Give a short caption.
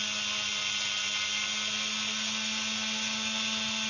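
Small handheld rotary tool (Bohrschleifer) running with a polishing bit and green polishing paste, buffing the copper traces of a milled circuit board to a shine. Its motor gives a steady whine whose pitch wavers slightly.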